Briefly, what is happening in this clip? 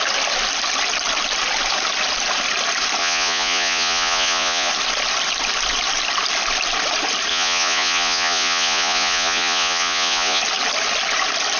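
Steady faint rushing hiss, even throughout, with tiny crackles scattered through it and no distinct events.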